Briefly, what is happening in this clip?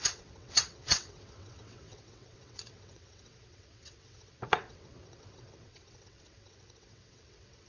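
Sharp metallic clicks and taps from the small metal parts of a disassembled DPx HEST/F folding knife being worked and handled.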